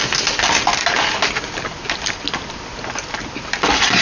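Close-up chewing of a waffle, with scattered small clicks and crackles in the first second or so and a louder rustle near the end.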